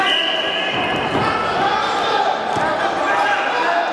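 Voices calling out in a large sports hall, echoing, with a few dull thuds around the middle.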